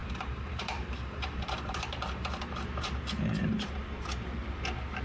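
Quick, uneven run of light metallic clicks and taps from a mechanic handling a bolt and hand tools in a car's engine bay while fitting a bolt.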